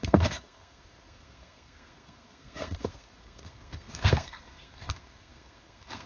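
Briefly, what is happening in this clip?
A kitten's claws scrabbling and paws knocking on a cardboard box as it climbs in and out, in about four short flurries of scratches and thumps.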